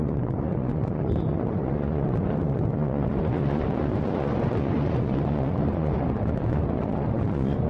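Wind buffeting the microphone and road noise of a moving car, a loud steady rush heaviest in the lows. A short high tone sounds near the start and again near the end.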